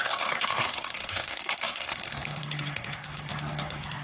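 Sharp crackling ticks from a clear plastic Coke bottle heat-shrinking onto a papaya mould over glowing charcoal, the clicks coming thicker near the end. A low steady hum joins about halfway through.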